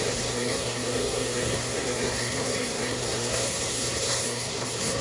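Aerosol brake cleaner sprayed in one long steady hiss onto brake parts, cutting off abruptly about five seconds in, over a steady background hum.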